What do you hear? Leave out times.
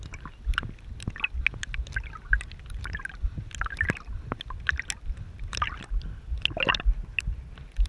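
A swimming dog's paddling stirs water that sloshes and splashes right at the microphone, with many short irregular splashes.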